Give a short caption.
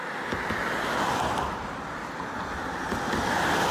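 Road traffic passing close by on the bridge roadway: four cars go by one at a time, each a rising and falling rush of tyres and engine.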